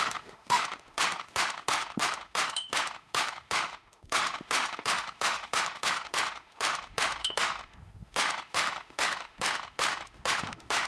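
Glock 30S .45 ACP pistol firing rapidly, dozens of shots at about three a second, broken by two short pauses.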